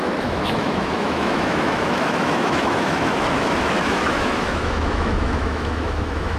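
Fast river water rushing steadily over rocks, the river running high with runoff. A low rumble joins past the middle.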